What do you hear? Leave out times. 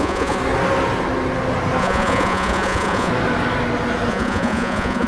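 Street traffic: a motor vehicle's engine drones steadily close by.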